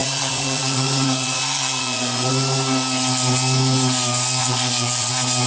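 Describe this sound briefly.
Electric random orbital sander running steadily while knocking down cured fairing filler on a boat's cabin side: a continuous motor hum whose pitch wavers slightly under load.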